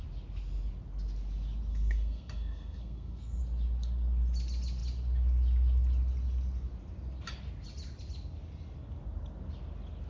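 Birds chirping, with a few sharp clinks of spoons against dishes and a steady low rumble underneath.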